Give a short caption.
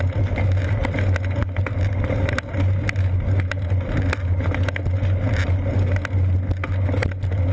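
Steady, loud low drone of a bicycle ride picked up by a seat-post-mounted GoPro Hero 2: wind on the camera and road vibration through the mount, unbroken throughout.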